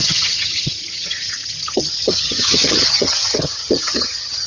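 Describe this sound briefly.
Spices and chillies sizzling and crackling in hot oil in a pan for a tempering.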